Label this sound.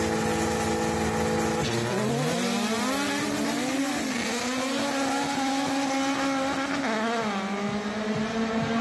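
car engine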